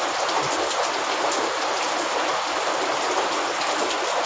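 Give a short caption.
Steady rain falling, a dense even hiss with scattered sharper ticks of individual drops.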